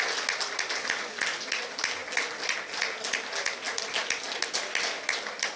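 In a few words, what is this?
applause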